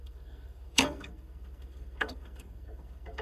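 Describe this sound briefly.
Cordless drill-driver working at a pickup's headlight mount, run in many short bursts with its whine rising and falling.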